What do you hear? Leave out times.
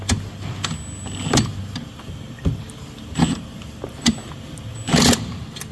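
Hand-tool work on a Thermo King condenser fan motor mount: a socket wrench on an extension and scattered metal clicks and knocks against the bracket.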